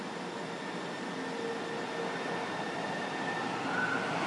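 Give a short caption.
São Paulo Metro train at a platform.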